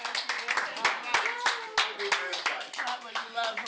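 A small group clapping, irregular and fairly loud, with several people's voices calling out over it.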